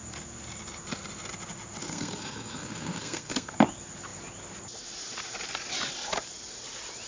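Cardboard shipping box being opened by hand: packing tape slit and stiff flaps scraped and pulled back, with a sharp snap about three and a half seconds in. Behind it runs a steady high drone of insects.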